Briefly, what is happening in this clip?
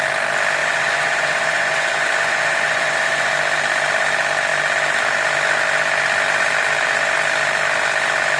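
A machine motor running steadily, a constant whine that does not change.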